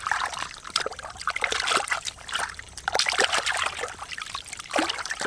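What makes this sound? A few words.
water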